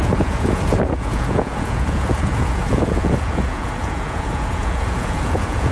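Wind buffeting the microphone in uneven gusts over the steady road noise of a moving car.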